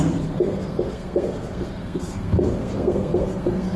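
Marker pen writing on a whiteboard: a series of short, separate strokes as the words are written out.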